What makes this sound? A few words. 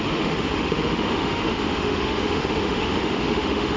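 diesel engine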